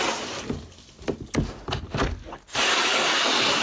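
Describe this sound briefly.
Garden hose pistol-grip spray nozzle spraying water onto a plastic work table and cutting board, rinsing them off between birds, in several long spells with short breaks.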